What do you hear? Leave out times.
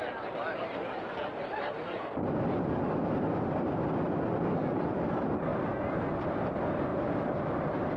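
Steady roar of a jetliner's cabin in flight, with passengers' voices murmuring under it.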